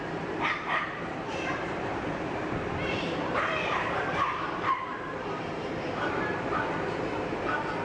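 A dog barking and yipping, short sharp calls repeated several times over a steady background of voices.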